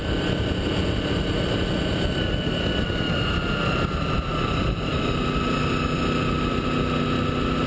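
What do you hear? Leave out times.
Motorcycle engine running while riding.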